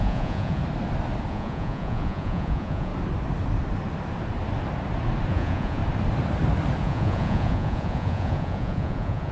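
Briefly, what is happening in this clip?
Sea surf breaking and washing over rocks, with wind buffeting the microphone as a steady low rumble.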